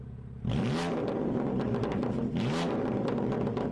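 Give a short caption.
BMW M3 CS twin-turbo inline-six with a valvetronic catback exhaust, stationary and free-revving.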